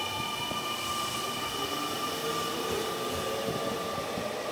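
Semboku 5000 series electric train pulling away, its renewed inverter drive and traction motors whining in tones that climb in pitch as it accelerates, over a steady high whine and wheel rumble. A couple of sharp clicks near the end.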